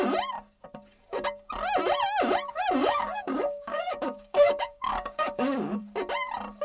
Glass /window cleaning
Foley of a dry window/glass door being cleaned, made with a finger rubbing the surface.
Mic: Schoeps C-MIT 5
cleaning, close, glass, window